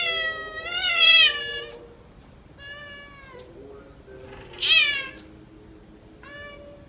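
Cat in heat yowling: one long, wavering call lasting about two seconds, then three shorter meows, the one about four and a half seconds in as loud as the first and the last one faint.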